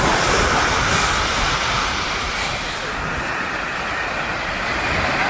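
Wind buffeting the microphone in gusts over a steady rush of noise.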